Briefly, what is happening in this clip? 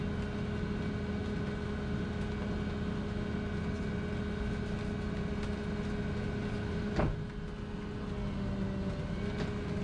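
Steady hum inside the cabin of a large passenger vehicle moving slowly in traffic.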